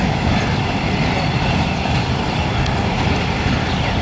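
Departing diesel-hauled passenger train, the Tezgam Express, running away along the track with a steady, even rumble, and one brief sharp click about three seconds in.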